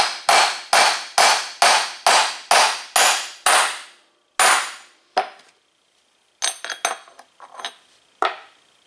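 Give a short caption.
Hammer blows on a steel bearing-race driver, driving a tapered steel bearing race into a Porsche 944 aluminum front wheel hub.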